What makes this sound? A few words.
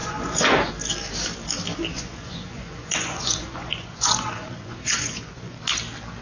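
plastic packaging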